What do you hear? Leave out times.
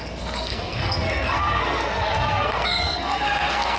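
Basketball game sounds in a large gym: the ball bouncing on the hardwood court under a steady murmur of crowd and bench voices.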